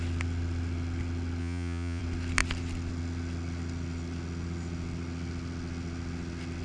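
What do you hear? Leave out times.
Turboprop airliner's propeller and engine droning steadily in the cabin, a deep hum with a few higher overtones that swells and eases slightly.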